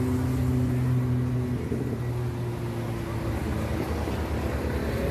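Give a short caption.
Ferrari sports-car engine running at low, steady revs as the car moves slowly off.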